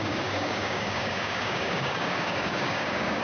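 OO-gauge model train running on the layout's track: the locomotive Blackmoor Vale, a Bulleid West Country class model, hauling Bachmann BR Mk1 coaches and a parcels van. It makes a steady rumble of motor and wheels on rail that grows a little louder as the coaches pass close.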